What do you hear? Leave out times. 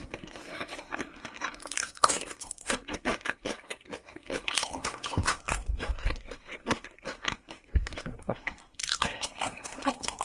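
Close-miked eating: crisp deep-fried food, seen as a fried dumpling, bitten and chewed in irregular runs of crunches, with wet chewing between them.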